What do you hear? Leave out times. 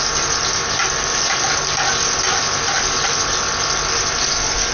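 Chopped garlic sautéing in hot oil in frying pans, with a steady sizzle and light taps of spatulas stirring against the pans.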